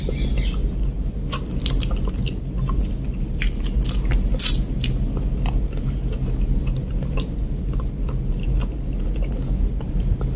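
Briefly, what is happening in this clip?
Close-up mouth sounds of a person chewing and biting cooked shrimp.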